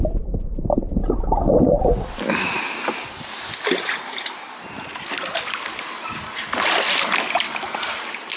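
Muffled water sloshing heard through an underwater camera as a pike is released by hand, with a loud surge about one and a half seconds in. It then gives way to quieter splashing at the surface as a fish is brought to a landing net.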